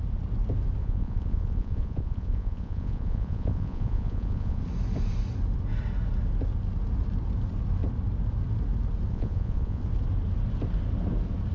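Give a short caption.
Steady low rumble of a car's road and engine noise heard from inside the cabin, cruising in third gear at about 25 mph on a wet, slushy road.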